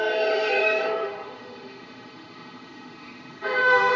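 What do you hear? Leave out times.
Air horn of Indiana & Ohio diesel locomotive #2165 blowing for a grade crossing.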